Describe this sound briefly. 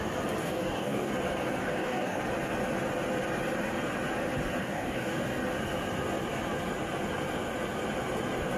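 Handheld butane blowtorch burning with a steady hiss as its flame is played over a buffalo foot to singe off the hair.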